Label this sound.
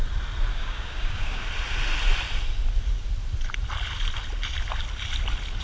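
waves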